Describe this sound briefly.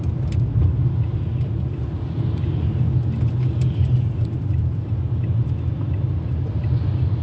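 Cabin noise of a car on a rain-wet road: a steady low rumble of engine and tyres.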